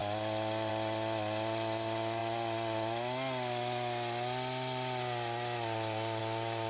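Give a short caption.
Stock Echo CS-4910 two-stroke chainsaw cutting through a cherry log at full throttle, its engine pitch dipping and recovering under load.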